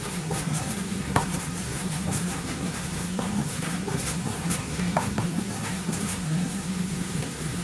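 Pencil writing on paper: the graphite point scratches with faint ticks as a short line of handwriting is written. A low steady hum runs underneath.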